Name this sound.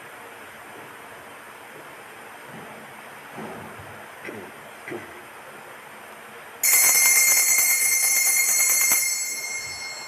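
bell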